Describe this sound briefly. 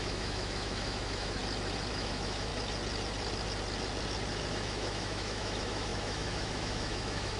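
Engine running steadily at idle, with linseed grain pouring from a tipped truck bin into a grain auger's hopper.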